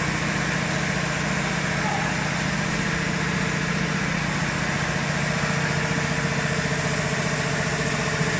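Glue-spraying composite machine for non-woven cotton running steadily: a constant machine hum with a steady hiss and no breaks.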